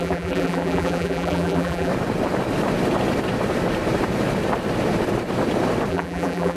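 Steady road and wind noise of a car cruising on a highway, with a few faint ticks.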